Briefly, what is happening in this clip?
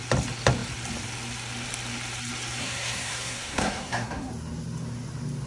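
Beef strips and minced garlic sizzling in a frying pan as they are sautéed, with a few sharp clicks of the utensil stirring them.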